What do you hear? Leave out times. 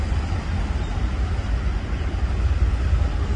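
Busy road traffic of cars and motorcycles, a continuous low rumble of engines and tyres.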